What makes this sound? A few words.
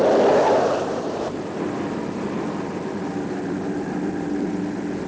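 car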